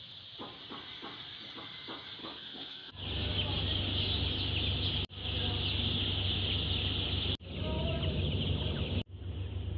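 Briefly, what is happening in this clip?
A large flock of young chicks peeping continuously in a dense, high-pitched chorus. It cuts off and restarts at a different level several times.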